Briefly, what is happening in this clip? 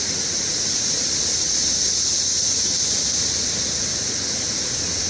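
Steady, high-pitched outdoor background hiss that swells and fades slowly, with no distinct events.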